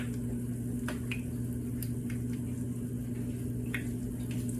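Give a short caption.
Fritter batter frying in hot oil in a pan: scattered pops and crackles of the oil over a steady low hum.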